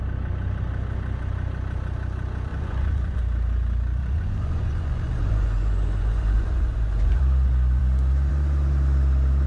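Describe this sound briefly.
Off-road 4x4 vehicle's engine running as it drives.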